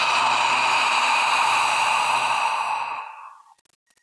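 A man's long, slow exhale, audible as a breathy rush that fades away over about three and a half seconds. It is a deliberate qigong breath-work exhale paced to the movement.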